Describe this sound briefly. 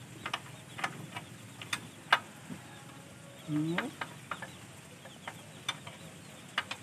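Scattered light metallic clicks and taps as a spanner and hands work on the engine-mount bolts and pulley of a hand tractor.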